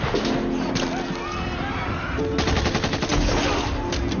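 Film-soundtrack gunfire: a sudden loud shot right at the start, then rapid automatic fire near the middle, with voices under it.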